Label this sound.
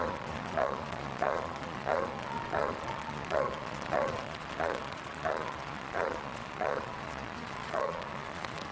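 dog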